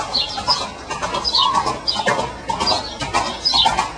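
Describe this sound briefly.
Birds chirping: many short, high chirps repeat all through.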